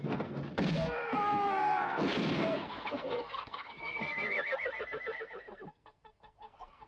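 A horse whinnying: one long quavering call that falls slowly, about three and a half seconds in. Before it, about half a second in, a loud stretch of knocks and cries.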